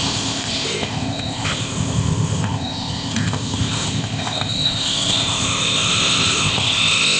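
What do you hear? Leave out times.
RC model Maule airplane's motor and propeller running as it taxis on grass, the pitch rising and falling as the throttle is worked.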